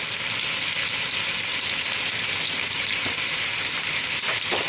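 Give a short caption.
Beef short ribs searing in hot fat in a cast-iron Dutch oven: a steady sizzle with many small crackling pops.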